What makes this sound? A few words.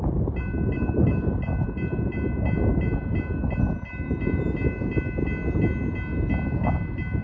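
crossing bell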